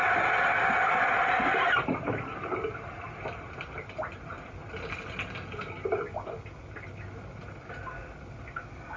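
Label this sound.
faucet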